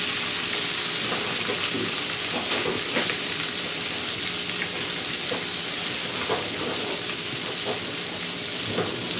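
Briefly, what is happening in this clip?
Breaded pork chops frying in hot oil in a skillet.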